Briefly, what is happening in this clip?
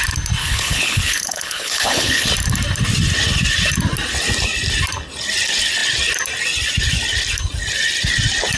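Spinning reel being cranked to retrieve the line: a steady mechanical whir of the reel's gears, with clicks and low knocks from the rod being handled.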